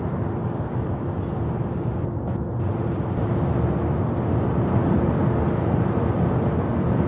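Heavy trucks driving along a road: steady engine and tyre noise with a steady hum, a little louder as another truck passes close about halfway through.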